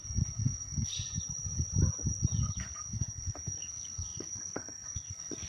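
Birds chirping, with irregular low thumps that are the loudest sound and a steady high-pitched whine throughout.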